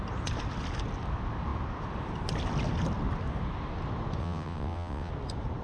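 Steady wind buffeting the microphone, with river water lapping and trickling close by and several light clicks scattered through.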